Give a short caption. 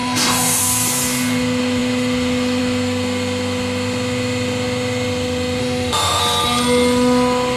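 A 100-ton hydraulic press's pump and motor running with a steady hum.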